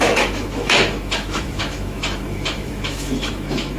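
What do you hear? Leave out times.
Hard plastic body parts of a toy ride-on motorbike being handled and pressed into place: scattered knocks and clicks.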